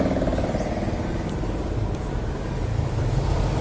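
An engine running steadily with an even low hum, with a couple of faint clicks.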